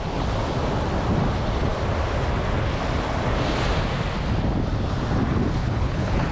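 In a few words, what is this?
ocean waves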